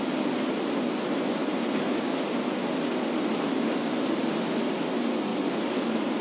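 Mountain stream rushing over boulders: a steady, loud, unbroken wash of water noise.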